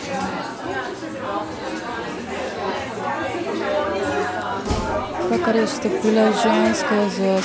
cafe cafetino, old town, Ljubljana - streams ... passers by, radio, words, reflections, times
sitting by the window, looking outside, inner and outer through words, voices, short radio with my phone and radio aporee
Ljubljana, Slovenia